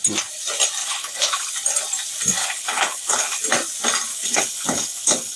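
A spoon stirring shelled freshwater snails (siput sedut) in a frying pan, the shells and spoon clattering against the pan in quick strokes, about three a second, over a steady sizzle.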